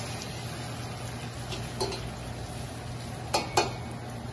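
Beef roast sizzling in hot oil and melting papelón (raw cane sugar) in a stainless stockpot as it is turned with metal tongs, the sugar caramelising around the meat. The tongs clack against the pot about two seconds in and twice in quick succession near the end, over a steady low hum.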